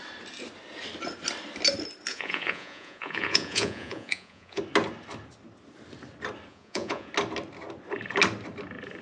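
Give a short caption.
Pliers and an adjustable spanner working a brass pump isolation valve, tightening its compression nut onto the pipe: many irregular metallic clicks, knocks and scrapes.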